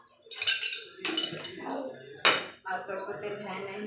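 A spoon and spice jars clattering and knocking against containers while spices are spooned out for a pickle, with three sharp clatters over the first three seconds.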